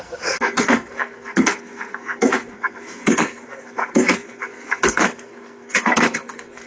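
Small white dog barking in short sharp yaps, about one a second, over a faint steady hum.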